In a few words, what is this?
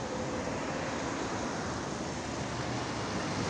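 traffic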